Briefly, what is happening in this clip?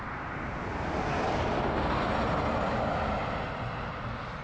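Jet engine noise from a Boeing 737-800 freighter's CFM56 turbofans as it taxis after landing: a steady rushing hiss that swells and fades several times over a constant low rumble.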